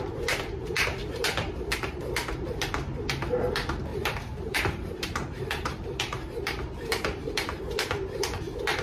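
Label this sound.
jump rope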